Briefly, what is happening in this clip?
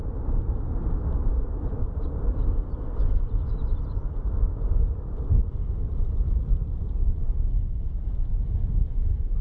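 Jet engine noise from a Southwest Airlines Boeing 737 moving along the runway.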